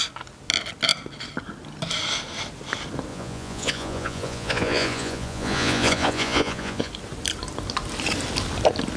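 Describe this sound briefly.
Close, clip-on-microphone chewing of a mouthful of instant black bean noodles (Chapagetti jjajangmyeon).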